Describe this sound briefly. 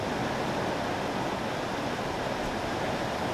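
Soybeans pouring out as grain is unloaded.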